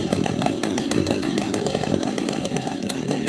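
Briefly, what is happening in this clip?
Husqvarna 550 XP two-stroke chainsaw being pull-started on cold snow.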